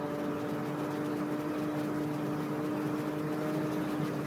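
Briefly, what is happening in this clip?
BMW E46 M3's straight-six engine under hard acceleration, heard from inside the cabin.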